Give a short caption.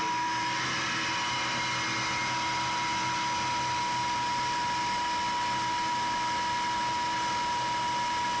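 18.5 kW five-disc Tesla (disc) sand pump and its electric drive motor running steadily at about 2,880 rpm, a loud even machine whine with a steady high tone.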